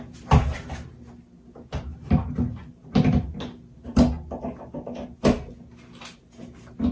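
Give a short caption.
Irregular knocks, clicks and rustles of hands handling a power cord and plug, with the cable knocking against the pipe, over a faint steady hum.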